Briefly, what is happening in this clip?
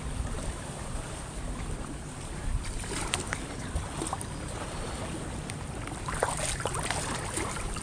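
Shallow river water flowing and rippling, with a few brief louder rushes of splashing.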